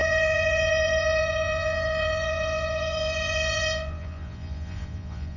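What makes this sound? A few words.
train horn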